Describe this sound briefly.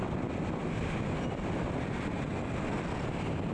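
Wind rushing steadily over the microphone of a moving motorcycle, with the ride's engine and road noise underneath.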